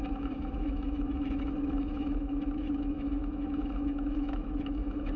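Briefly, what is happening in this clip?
Bicycle riding over paving and asphalt, heard through a camera mounted on its handlebars.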